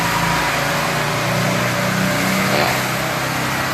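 Steady low background hum with a faint hiss.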